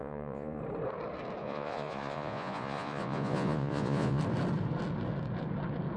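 Jet noise from a pair of Dassault Mirage 2000N fighters, each powered by a single SNECMA M53-P2 turbofan, passing overhead. The noise swells to its loudest about three and a half seconds in, then eases slightly.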